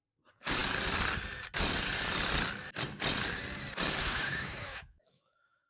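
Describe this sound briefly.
Cordless impact driver running in bursts as it backs out the crankcase screws of a small two-stroke chainsaw engine.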